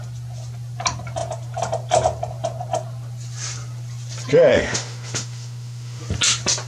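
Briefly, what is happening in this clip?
Scattered clicks and knocks of a clamp tool and plastic PEX fittings being worked by hand, over a steady low hum.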